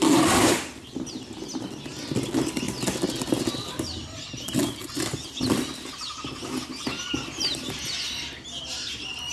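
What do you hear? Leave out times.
Many young songbird chicks chirping without pause in short, high calls, over the rustling and knocks of a cardboard box being handled.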